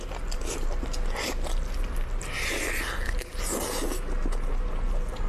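Close-miked eating sounds of a person biting and chewing red-braised beef rib meat off the bone: irregular wet smacks and clicks, busiest about two and a half to three and a half seconds in.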